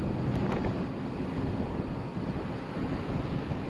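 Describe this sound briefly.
Wind buffeting the microphone over a steady hiss of road traffic.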